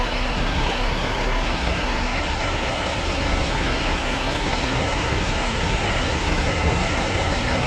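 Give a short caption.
Fire trucks running at idle: a steady, heavy engine hum.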